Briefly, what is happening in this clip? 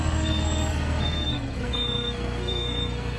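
Moffett truck-mounted forklift running while it carries a load.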